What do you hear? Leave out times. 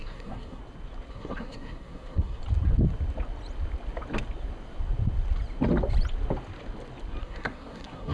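Scattered knocks and bumps of someone moving about in a small jon boat, over a low rumble that swells a few times.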